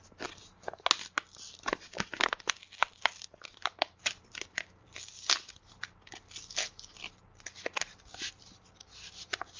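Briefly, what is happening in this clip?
A paper-and-plastic packet of Japanese cooling gel sheets being crinkled and torn open by hands with long acrylic nails: a dense, irregular run of sharp crackles, rustles and clicks.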